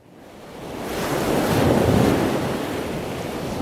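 Surf washing on a rocky shore, mixed with wind buffeting the microphone, swelling to its loudest about two seconds in and then easing off before fading out at the end.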